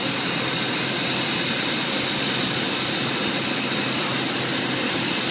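Tugboat diesel engines and their propeller wash churning the water: a steady low rumble with a rushing hiss.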